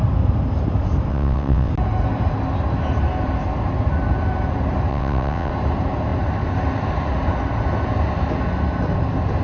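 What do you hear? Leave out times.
Ship-to-shore container crane running while it hoists a suspended load.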